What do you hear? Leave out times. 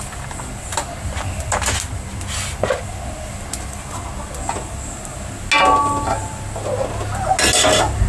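Metal spatula and wok clinking and knocking on a gas stove: scattered light clicks.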